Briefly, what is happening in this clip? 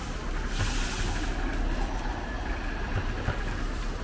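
Road traffic at a city intersection: cars, taxis, a truck and buses passing with a steady rumble of engines and tyres.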